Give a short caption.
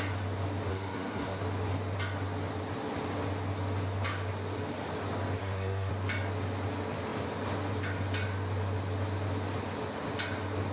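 Stationary steam engine driving a rice mill through its flywheel and flat belts, running steadily.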